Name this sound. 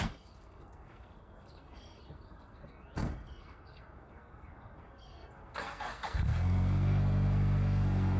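car engine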